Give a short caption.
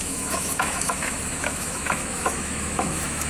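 Boer goats moving about on a concrete shed floor: scattered light hoof clicks and knocks.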